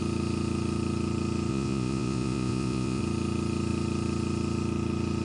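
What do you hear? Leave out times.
Small air compressor feeding the airbrush, running with a steady, even hum and a fast pulse.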